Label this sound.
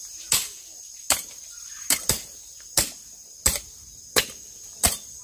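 hoe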